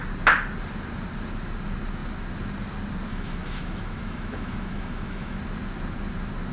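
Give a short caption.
Steady lecture-room hum.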